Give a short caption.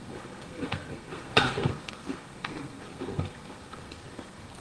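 A spoon clinking against a glass bowl of soup.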